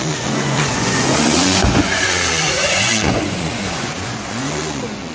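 Stand-up jet ski engine running and revving as it turns, its pitch swinging up and down several times, most of all in the second half. Two sharp noises cut through it, about one and a half seconds in and again a second and a half later.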